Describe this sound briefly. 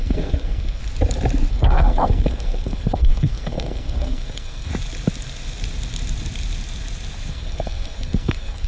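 Underwater sound picked up through a camera housing on a breath-hold dive.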